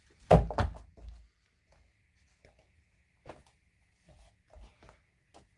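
Thumps and knocks of a person climbing down out of a canopied raised bed: a loud thump about half a second in, then lighter knocks and rustling that stop abruptly near the end.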